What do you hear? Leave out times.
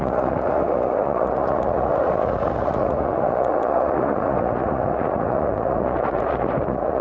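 Skateboard wheels rolling over asphalt, a steady, loud rolling noise throughout.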